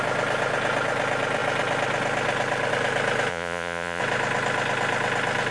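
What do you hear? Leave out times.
Yanmar CT226 crawler tractor's diesel engine idling steadily.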